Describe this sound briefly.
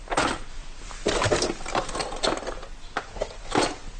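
Things being shifted about by hand in and around a plastic storage tote: several sharp knocks and clatters, with rustling of paper and cardboard in between.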